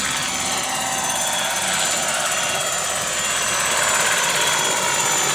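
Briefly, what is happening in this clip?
Large-scale RC model Lama helicopter flying past close by.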